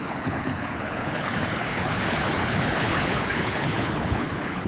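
Small sea waves breaking and washing up the shore, a steady rush of surf that swells a little in the middle, with wind rumbling on the microphone.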